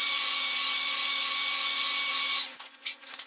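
Electric heat gun blowing hot air onto coroplast to fuse a patch: a steady hiss with a faint whine that stops abruptly about two and a half seconds in. A few soft knocks follow as a wooden board is laid and pressed on the joint.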